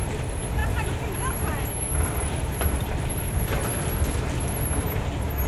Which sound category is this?
Soundscapes > Urban